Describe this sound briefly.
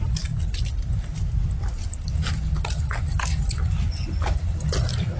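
Handling and walking noise on a handheld camera microphone: a steady low rumble with many irregular sharp crackles and clicks.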